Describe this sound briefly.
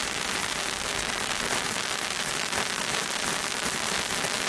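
SF-4141 Super Torch handheld firework burning with a steady hiss.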